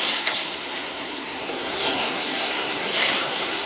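Automatic nail-and-screw bagging line running: steady noise from the bagging machine and its conveyors, with three short bursts of higher-pitched clatter or hiss.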